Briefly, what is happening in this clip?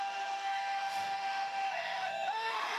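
A slogan (naara) shouted at a majlis: one long call held on a steady pitch.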